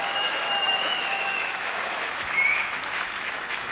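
Live audience applauding, with a few thin high tones over the clapping, one short rising one about halfway through.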